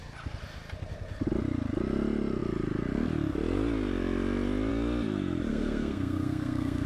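Motorcycle engine running at low revs, then much louder from about one and a half seconds in as it is revved. The pitch rises and falls in the middle, then it holds steady near the end.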